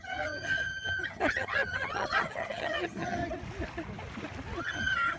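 Several people yelling, laughing and shrieking without words, with a long high shout about half a second in, while water splashes around them as they wrestle in shallow water.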